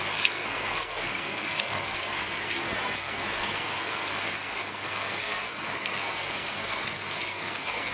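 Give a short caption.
Steady rain falling on a garden and a swimming pool, drops hitting the pool water and the ground in an even, unbroken patter.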